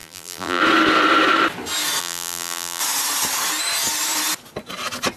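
Shaping a cast aluminium axe handle: a loud scraping burst lasting about a second, then an Evolution saw cutting through the aluminium bar with a steady hiss for about two and a half seconds, ending in a few clicks.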